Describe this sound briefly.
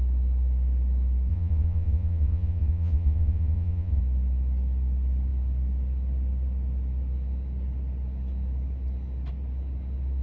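Airbus A321 cabin drone while taxiing.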